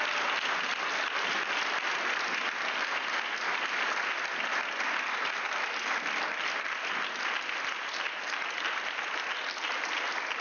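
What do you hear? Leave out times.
A large audience applauding.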